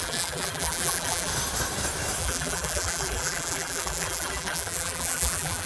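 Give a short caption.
Freight train of open wagons rolling past close by: a steady rumble of steel wheels on rail.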